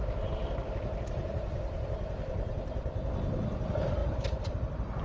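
Motorcycle running steadily while riding along a road, with a heavy wind rumble on the microphone.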